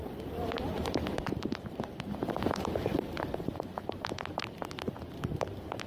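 Heavy rain: many irregular sharp taps of raindrops striking close by, over a low steady wash of the downpour.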